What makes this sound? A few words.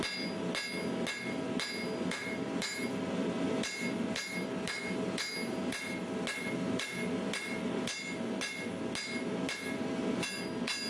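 hammer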